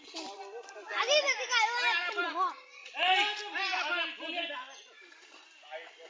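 Children's voices calling out, two loud high-pitched calls in the first half, then quieter talk.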